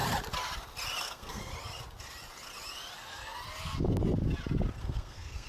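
Tekno SCT410 electric 4WD RC short course truck driven hard on grass, its motor whining in rising and falling glides as it speeds up and slows. About four seconds in there is a loud rumble with one sharp click.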